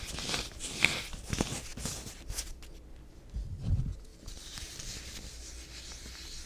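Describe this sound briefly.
Pressed baking soda crunching and crumbling in the hands, a dense crackle of small snaps and gritty rubbing.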